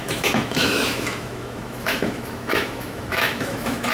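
Soft, scattered clicks and rustles, about half a dozen spread unevenly, of hands handling a 3D-printed plastic foot under a 3D printer's frame and pressing the frame down onto it.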